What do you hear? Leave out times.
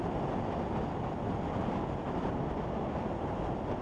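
Wind rushing over the microphone of a bike rider's camera while riding, a loud steady rush with no let-up.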